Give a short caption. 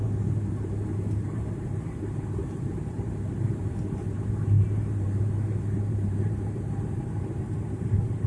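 Turboprop airliner cabin noise on descent with the landing gear down: a steady drone of the engines and propellers, with a strong low hum and a few light knocks.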